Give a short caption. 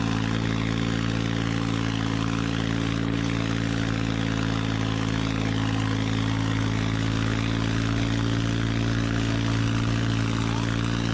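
Massey Ferguson 9500 tractor's diesel engine running steadily under heavy load while dragging two disc harrows through soil.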